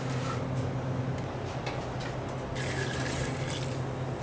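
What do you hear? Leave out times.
Kitchen work sounds: utensils clattering and liquid being handled over a steady machine hum.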